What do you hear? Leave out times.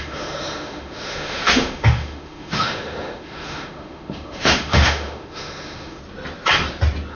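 Hands and bare feet thudding on an exercise mat over a tiled floor during fast repeated burpees.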